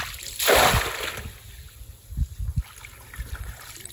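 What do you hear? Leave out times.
Pond water splashing and sloshing as a man wades waist-deep and churns the water with his hands.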